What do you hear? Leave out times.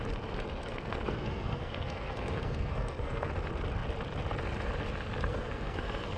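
Mountain bike rolling fast over a gravel trail: a steady crunching rush of tyres on loose stones, with a deep rumble underneath.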